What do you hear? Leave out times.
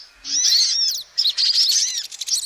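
Sunbird lure call (suara pikat) of 'kolibri ninja' and crimson sunbird (sepah raja): dense, rapid high-pitched twittering and chirping, many short notes overlapping almost without a break.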